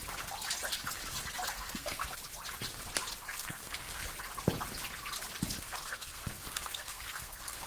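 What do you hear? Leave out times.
Cave water.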